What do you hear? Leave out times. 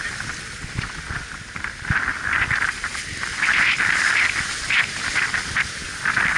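Sea water rushing and hissing past the hull of a sailing yacht under way, swelling and fading as the waves and foam go by, with wind buffeting the microphone underneath.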